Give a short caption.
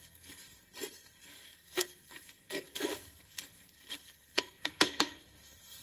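Metal spoon pressing and scraping wet blended coconut against a mesh strainer over a stainless steel pot, squeezing out coconut milk.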